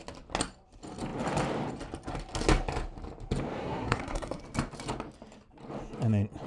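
Metal track links of a 1/6-scale Tiger I tank model clattering and clinking against each other, the road wheels and the workbench as the unpinned track is pulled off the running gear. The clatter is irregular and keeps going with small pauses.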